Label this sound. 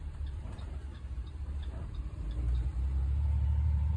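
bus engine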